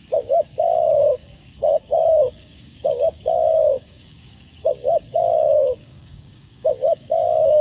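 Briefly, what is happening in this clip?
Spotted dove cooing over and over.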